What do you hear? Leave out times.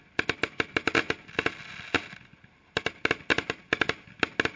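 Aerial fireworks going off in a rapid, continuous barrage: dense clusters of sharp bangs and pops.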